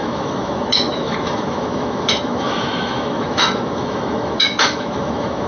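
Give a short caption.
Metal dumbbells clanking and clinking as they are picked up and handled.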